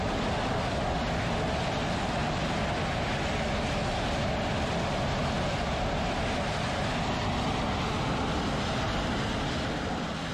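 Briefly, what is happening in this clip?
Jet engines of F/A-18-family fighters running loud and steady.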